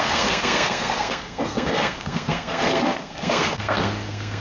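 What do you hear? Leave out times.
A border collie chewing and crunching a cube of raw food, with irregular wet gnawing and crunching sounds.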